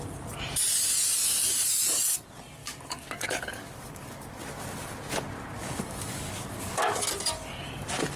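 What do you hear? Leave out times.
Knocks and clatter as the transmission oil pan is handled.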